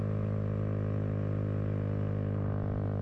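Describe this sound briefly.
Kawasaki Z125's small single-cylinder four-stroke engine running at a steady engine speed while cruising, its pitch almost unchanged throughout.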